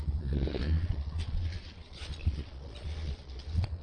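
Footsteps on paving and handling noise from a hand-held camera being carried: a low rumble with a few faint, irregular knocks.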